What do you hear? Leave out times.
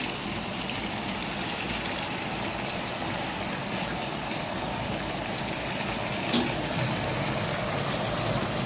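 Water from a hose gushing into a yarn dyeing machine's vessel and splashing over the polyester yarn packages as the machine is filled, a steady rush of water. A few short sharp knocks are heard along the way.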